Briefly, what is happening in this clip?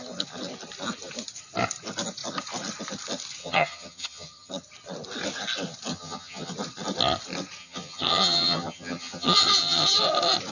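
Native pigs, a sow and her suckling piglets, grunting in many quick short grunts while the piglets nurse.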